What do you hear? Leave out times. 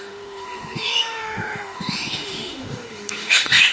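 Two domestic cats yowling at each other in a territorial standoff: long, wavering, drawn-out cries that slide down in pitch.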